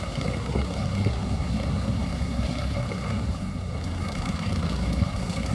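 Farmall M tractor's four-cylinder engine running steadily under load, pulling a two-bottom plow through sod.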